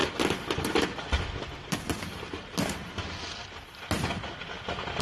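Stored fireworks going off in a burning house: a quick string of pops and crackles that thins after about a second into scattered single bangs, the loudest near the end.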